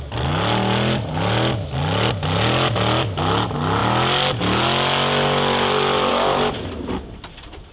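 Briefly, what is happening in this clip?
Formula offroad race car's engine revving hard.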